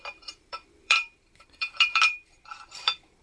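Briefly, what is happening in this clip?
Steel jaws and parts of an old four-jaw lathe chuck clinking against the chuck body as they are handled and fitted into its slots: scattered sharp metallic clinks with a short ring, in irregular clusters.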